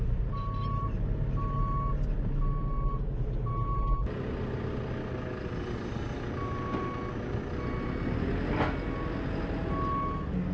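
JCB Super Agri 532-70 telehandler backing up: its reversing alarm gives a single high beep about once a second over the running engine. There is a short knock about eight and a half seconds in.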